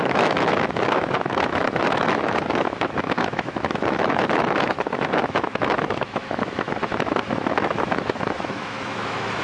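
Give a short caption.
Highway driving noise heard from an open vehicle window.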